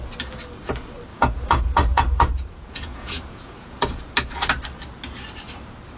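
Sharp metal-on-metal clicks and taps of hand tools against a mitre saw's gear housing as a gearbox part is worked into place: a quick run of about six taps a second or so in, and a few more around four seconds in.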